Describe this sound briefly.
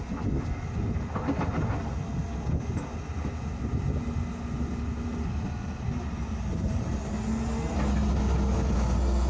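Kobelco hydraulic excavator's diesel engine running steadily as the machine digs and spreads soil.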